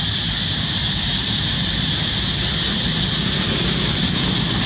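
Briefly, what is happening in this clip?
Steady outdoor ambience: an even high-pitched hiss.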